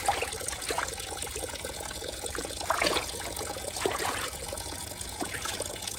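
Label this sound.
water splashing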